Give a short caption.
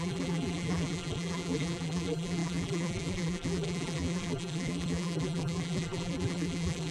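Steady cabin roar of a Boeing 777-300ER from a seat beside its GE90-115B turbofan, low on approach.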